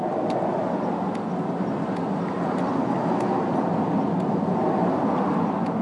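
Steady low rumble of distant road traffic, with a few faint ticks over it.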